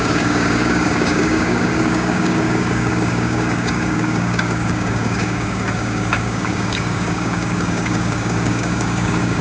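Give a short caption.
1997 Dresser TD12-CXP crawler dozer, its Cummins 5.9 six-cylinder diesel running steadily as the machine pushes a blade-load of dirt past at close range.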